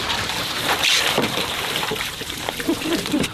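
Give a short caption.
Harbour water sloshing and splashing around a diver working at a boat's hull.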